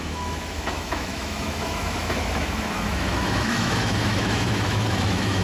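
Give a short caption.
Tosaden Kotsu streetcar No. 703 running in along street tracks and drawing up at a tram stop.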